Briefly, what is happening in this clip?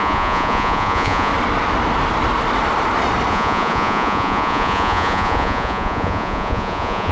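City street traffic noise heard from a moving bicycle, with a steady low rumble of wind on the microphone.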